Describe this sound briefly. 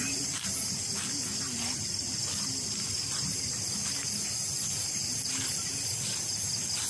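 Night insects calling in a steady high-pitched chorus.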